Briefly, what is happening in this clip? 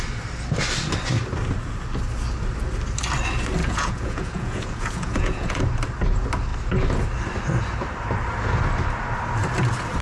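Scattered metallic clicks and knocks of a breaker bar and transmission mount hardware shifting as the transmission is pried into line with its new mount, over a low steady hum.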